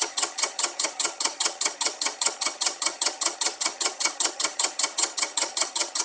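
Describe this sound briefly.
Homemade pulse motor built from microwave oven parts, its glass turntable rotor spinning on 12 volts.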